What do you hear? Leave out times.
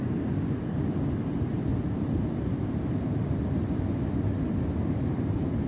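Surf from a rough, heavy sea breaking and washing up the beach, a steady rushing noise, with wind rumbling on the microphone.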